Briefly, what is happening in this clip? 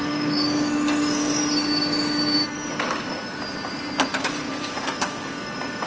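Date-processing machinery running with a steady hum and wandering high-pitched squeals over it.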